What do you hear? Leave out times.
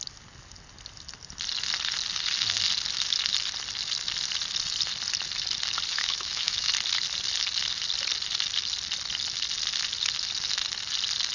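Fish cutlets frying in oil in a frying pan over campfire coals: a steady sizzle with fine crackles.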